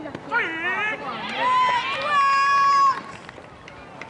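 Several high voices shouting and cheering across a baseball field, overlapping in long held calls that build from about half a second in and cut off just after three seconds.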